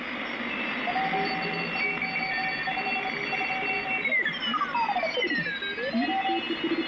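Morse code (CW) signals from a homebuilt shortwave receiver, several contest stations keying at once over band hiss. The tones slide in pitch as the tuning dial is turned, and settle for a few seconds from about a second in on steadily keyed dots and dashes. They sweep down and back up a little past the middle, then settle again on another keyed signal.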